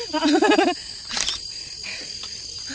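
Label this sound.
human voice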